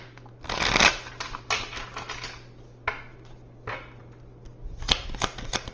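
A deck of tarot cards being shuffled by hand: a long rush of shuffling about half a second in, shorter shuffles after it, and a run of sharp card snaps near the end.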